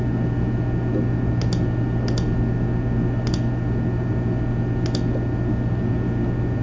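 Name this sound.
computer mouse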